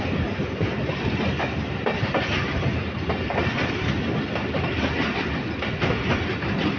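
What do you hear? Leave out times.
Passenger train coaches running on the track, the wheels rumbling and clattering over rail joints in a steady rush, heard from an open coach doorway.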